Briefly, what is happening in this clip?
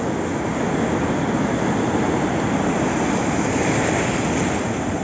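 Ocean surf washing in over a flat sandy beach: a steady rush of waves.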